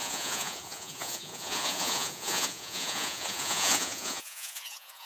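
Vermicompost poured from a plastic sack into a plastic tub: the sack crinkling and the compost pattering down. About four seconds in it cuts off abruptly, leaving a fainter passage of thin, high tones that glide downward.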